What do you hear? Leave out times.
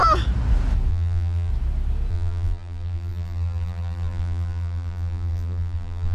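Engine and road noise heard inside a moving vehicle's cabin, steady and low.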